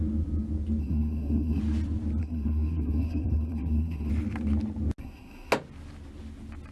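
Steady low rumble and hum of a gondola cabin running along its cable. About four and a half seconds in it drops suddenly to a quieter hum, and a single sharp knock follows.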